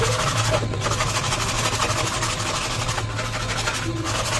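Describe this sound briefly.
A carved wooden pot handle being sanded by hand with sandpaper.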